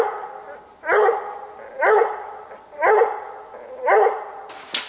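Bluetick coonhound barking up a tree at a treed squirrel: five loud barks about a second apart. A single sharp crack near the end.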